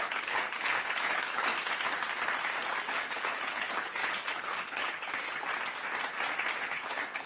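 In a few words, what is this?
applause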